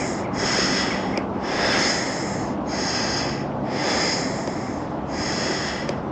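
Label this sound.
breathing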